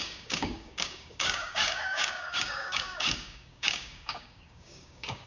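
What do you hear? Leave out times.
Ratchet wrench clicking as the lug nuts are run down to refit a car wheel.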